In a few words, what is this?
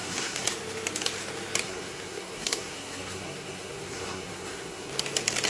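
cardboard box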